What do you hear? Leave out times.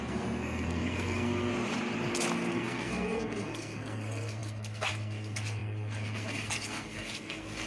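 Electric gate motor of a bi-folding swing gate running with a steady hum.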